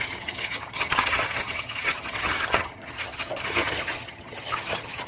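Packaging of a heat shrink tubing assortment crinkling and rustling as it is handled, a continuous run of small crackles.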